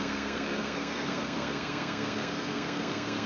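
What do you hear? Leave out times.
Ninja countertop blender running on high, pureeing cauliflower.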